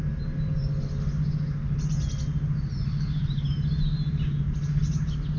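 Small birds chirping and warbling over a steady low rumble, with two short rapid rattling trills about one and a half and four and a half seconds in.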